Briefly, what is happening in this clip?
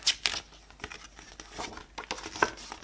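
Paper pages of a CD booklet being handled and turned.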